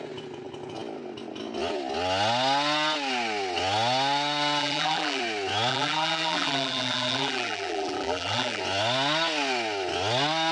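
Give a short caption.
Two-stroke chainsaw cutting tree limbs.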